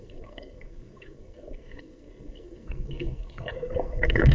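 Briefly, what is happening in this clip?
Muffled underwater sound through an action camera's waterproof case held below the surface: low gurgling and rumbling.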